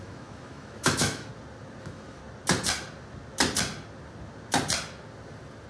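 Pneumatic nail gun firing four times, driving nails into a pine cap board. Each shot is a sharp double snap, and the shots come about a second apart, starting about a second in.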